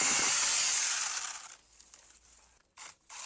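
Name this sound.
chainsaw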